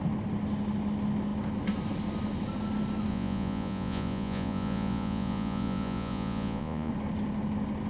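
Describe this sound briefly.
Cabin sound of a 2011 NABI 40-SFW transit bus, its Cummins ISL9 diesel running at a steady speed with an even low hum.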